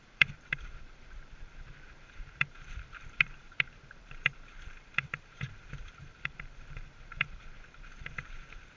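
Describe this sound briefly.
Downhill mountain bike rattling over a rocky dirt trail.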